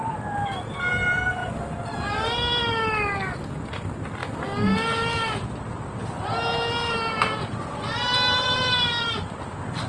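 Stray cats meowing at feeding time, begging for food. About five long, drawn-out meows come roughly every two seconds, with fainter short mews between them.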